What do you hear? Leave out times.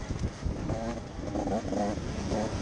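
Motocross bike's engine under the rider, revving up and down through the gears while riding a dirt track, with wind rushing over the microphone.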